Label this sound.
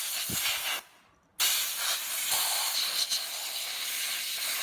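air gun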